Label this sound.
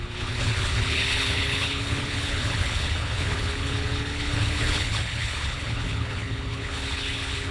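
motorcycle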